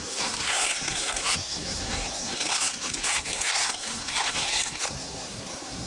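A hand in a thin plastic glove tossing seasoned soybean sprouts in a glass bowl: a quick series of rustling, squishing strokes as the glove crinkles and the sprouts rub against the glass. The strokes stop about four and a half seconds in.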